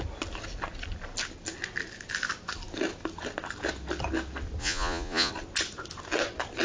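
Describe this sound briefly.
A person eating close to the microphone: chewing and biting with crunching and many short clicks, mouth sounds of a meal of mutton curry with rice and puri.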